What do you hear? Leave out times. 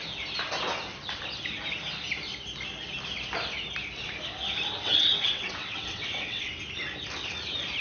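A flock of young chickens, mostly Australorps, cheeping and clucking together in a dense run of overlapping high calls.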